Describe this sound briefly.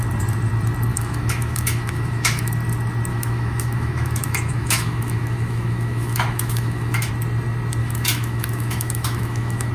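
Wood fire crackling in a DIY gasifier stove: irregular sharp pops and snaps over a steady low rumble.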